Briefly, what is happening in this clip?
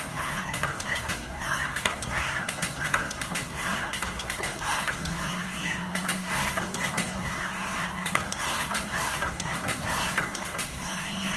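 Dense, irregular clicking and clattering over a steady low hum, from a small five-bar linkage robot mechanism moving continuously.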